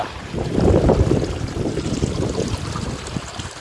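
Wind buffeting the microphone in gusts: an uneven low rumble, strongest about a second in.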